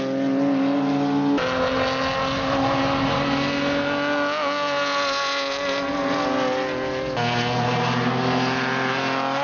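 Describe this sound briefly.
Race cars' engines at full throttle passing on a circuit, their note climbing and dropping through gear changes, heard as a string of separate clips with abrupt changes between them; the cars in view are Hyundai Genesis Coupe race cars with naturally aspirated 3.8-litre V6 engines.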